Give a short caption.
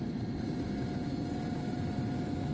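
Metroboard electric skateboard riding fast on asphalt: a loud, steady rumble of the wheels on the road surface, with a thin electric-motor whine that creeps up in pitch as speed builds.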